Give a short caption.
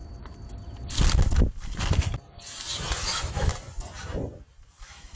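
Wings of a blue jay and mourning doves flapping and scuffling at close range over a seed tray.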